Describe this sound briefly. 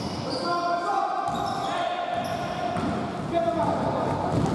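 Basketball dribbling on a hardwood gym floor, with running footsteps, short high sneaker squeaks and players' shouts, all echoing in a large hall.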